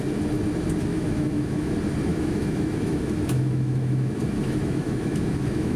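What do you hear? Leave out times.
Steady cabin drone inside a Boeing 787-9 airliner waiting before takeoff, the air and systems noise of the aircraft.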